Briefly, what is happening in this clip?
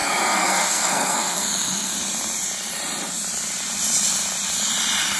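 A few sharp clicks.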